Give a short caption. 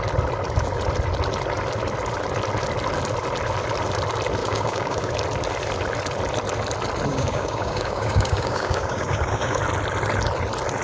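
Chicken karahi gravy simmering and bubbling steadily in a large aluminium pot over a wood fire.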